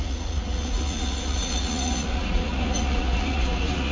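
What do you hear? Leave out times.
ChME3 diesel-electric shunting locomotive passing close by with a single freight wagon, its diesel engine droning steadily under a high, steady squeal of wheels on the rails.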